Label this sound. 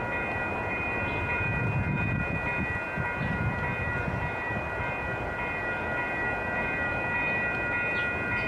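crossing bell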